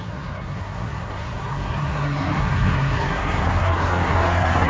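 Diamond DA20-C1 Eclipse light aircraft taxiing, its four-cylinder Continental IO-240 engine and propeller running at low power with a steady low drone that grows louder as it comes closer.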